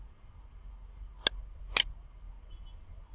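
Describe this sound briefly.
Computer mouse clicking: three pairs of sharp clicks.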